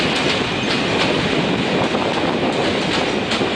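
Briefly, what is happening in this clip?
New York subway train running along an elevated steel structure.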